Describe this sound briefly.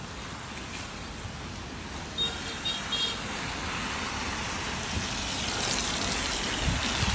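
Rain falling on a wet city street with traffic: a steady hiss.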